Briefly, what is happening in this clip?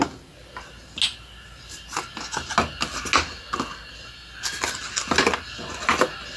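Small glass dropper bottles and cardboard product boxes being handled and set down on a table: a scattered run of sharp clicks and taps with brief rustling.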